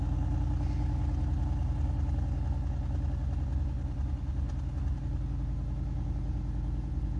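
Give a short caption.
2006 Cadillac DTS 4.6 L Northstar V8 cold start, with the exhaust resonator removed.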